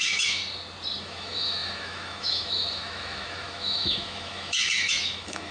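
Wild garden birds calling: soft chirps repeated every second or so, with two louder, rapid chattering calls, one at the start and one about four and a half seconds in.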